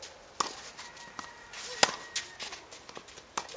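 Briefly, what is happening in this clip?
Tennis ball being struck and bouncing on the court, heard as irregular sharp knocks.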